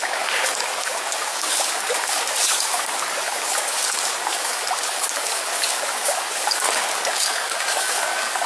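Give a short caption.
Steady trickle of a shallow stream, with scattered light clicks and rustles as a cast net is shaken out and untangled.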